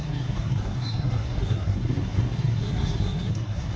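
Loud, steady low rumble of a motorbike riding in heavy street traffic: its engine and the vehicles around it. Faint short high squeals come about a second in and again around three seconds.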